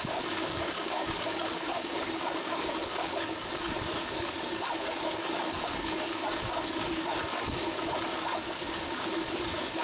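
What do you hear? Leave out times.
Large-nozzle 3D printer running, its motors giving a steady whine with rapid, irregular ticking as the print head moves and extrudes plastic.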